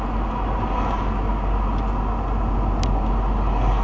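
Steady road and engine noise inside a moving car, heard through a dash cam's microphone, with a single faint click about three seconds in.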